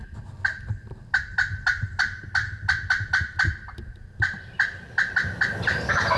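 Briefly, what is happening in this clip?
A hunter's call sounding a run of short, sharp notes that speed up, break off and speed up again, to strike up a gobbler.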